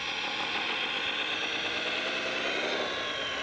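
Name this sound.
RC machine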